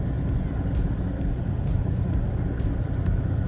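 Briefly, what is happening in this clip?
Steady low rumble of a tugboat's diesel engine running under way, with faint scattered clicks over it.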